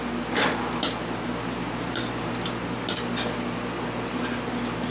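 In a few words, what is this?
fork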